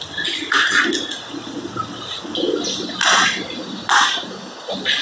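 Footsteps scuffing on a hard floor: a few sharp scrapes and clicks, the two loudest under a second apart in the second half, over a faint low murmur.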